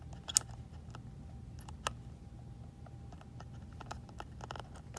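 A plastic chip resetter clicking and scraping against the maintenance box's chip contacts as it is lined up and pressed on: scattered faint clicks, the sharpest about half a second in, another about one and a half seconds in, and a cluster near the end.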